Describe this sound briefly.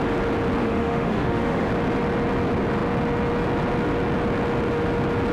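Inline-four supersport motorcycle engine held at high, steady revs at highway speed.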